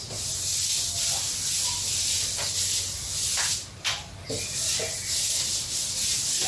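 Whiteboard duster wiping marker off a whiteboard in quick repeated rubbing strokes, with two sharper knocks about halfway through.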